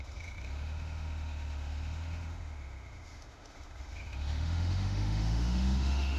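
Hino Dutro dump truck's diesel engine idling, then revving up about four seconds in and held at high revs, with a thin high whine joining near the end.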